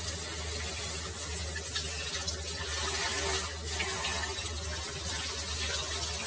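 Handheld shower sprayer running steadily with a hiss of water.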